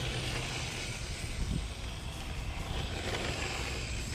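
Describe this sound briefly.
Yokomo YD-2 SX III RC drift car sliding on asphalt: its electric motor whines and its hard drift tyres hiss in repeated surges as it is throttled through slides. A steady low hum runs underneath.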